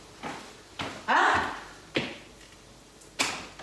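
Several short knocks spread unevenly through a quiet room, the sharpest one near the end.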